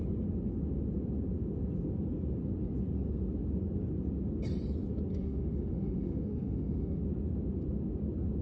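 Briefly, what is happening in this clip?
Airbus A320-200 in the climb after takeoff, heard from a window seat inside the cabin: the engines and rushing air make a steady low rumble.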